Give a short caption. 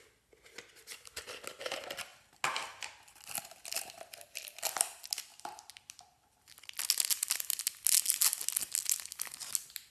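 Foam beads and small plastic pieces being handled and poured into a glass baking dish, heard as a series of rustling, crinkling bursts with short pauses between them.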